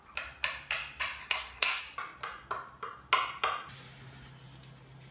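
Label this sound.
spoon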